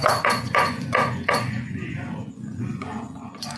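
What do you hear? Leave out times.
Kitchen knife chopping on a cutting board.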